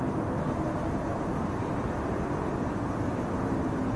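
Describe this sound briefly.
Steady low rumble of distant city background noise, with faint humming tones running through it.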